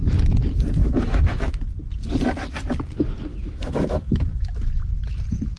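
Irregular scraping, rubbing and small knocks of handling noise on a wooden fishing boat, over a low steady rumble.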